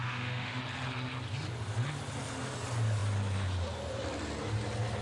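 Racing trucks' big turbo-diesel engines running hard as two trucks come through a corner close together. The engine note dips and rises around two seconds in.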